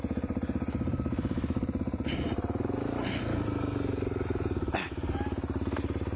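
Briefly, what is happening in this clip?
Suzuki DR-Z400E dirt bike's single-cylinder four-stroke engine running continuously under the rider as he works through boggy mud.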